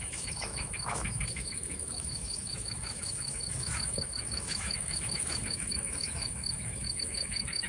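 Crickets chirping in a fast, even rhythm, about six chirps a second, over a continuous high-pitched insect buzz.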